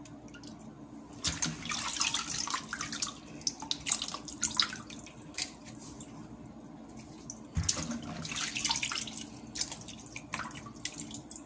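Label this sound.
tap water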